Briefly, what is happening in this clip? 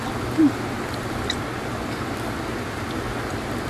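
Steady rush of a valley stream, with a few light clicks and taps scattered through it.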